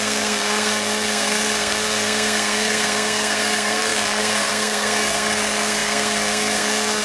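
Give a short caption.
Chainsaw carving wood, its engine running at high revs.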